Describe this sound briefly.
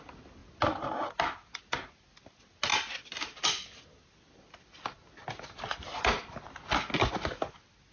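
Plastic CD jewel case handled and opened, with scattered short clicks and knocks.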